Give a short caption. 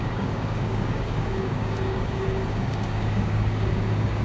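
Tractor engine running steadily under load, heard from inside the cab while it pulls a small square baler through a hay windrow.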